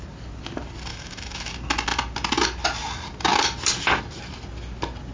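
Crisp magazine paper being handled: a cluster of sharp rustles and snips from about one and a half to three and a half seconds in, the loudest near the middle.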